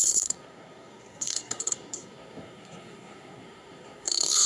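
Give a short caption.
Fishing reel ratcheting in four short bursts of clicking.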